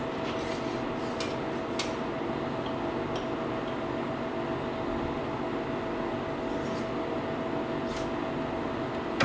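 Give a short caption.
Powered sheet-metal rolling machine running as a steel strip is fed through its rollers: a steady hum with a few light ticks.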